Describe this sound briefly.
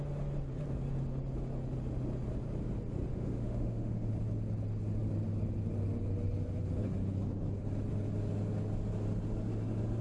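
Motorcycle engine running under way, heard from the rider's helmet with steady wind rush.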